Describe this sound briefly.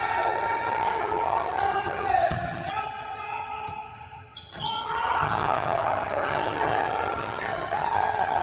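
Players shouting and cheering in a large, echoing gym, with a basketball bouncing on the hardwood floor.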